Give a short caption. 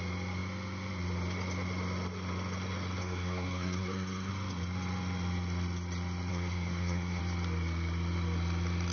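Komatsu D31P crawler bulldozer's diesel engine running steadily, its pitch shifting a few times, with faint scattered clicks over it.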